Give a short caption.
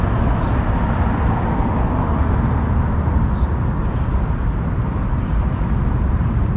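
Steady road-traffic noise from cars on a multi-lane city street, an even rumble with no single loud event.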